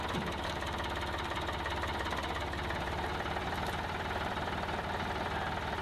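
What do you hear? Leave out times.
Ford 7410 farm tractor's diesel engine running steadily under load as its front loader pushes brush onto a burning pile.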